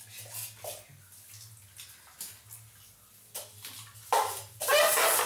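Plastic or paper cups sliding and scraping across a tile floor as they are shuffled, loudest from about four seconds in, with faint small knocks before that. A steady low hum runs underneath.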